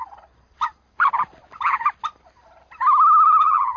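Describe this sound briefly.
Horses neighing, with short calls and two longer arching whinnies.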